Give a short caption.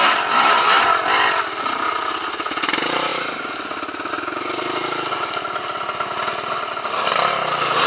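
Off-road dirt bike engine pulling under load up a loose, rocky track, with stones knocking and clattering under the tyres.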